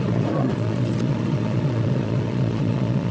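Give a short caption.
Vehicle engine running steadily at low trail-crawling speed, heard from inside the cab as a steady low drone.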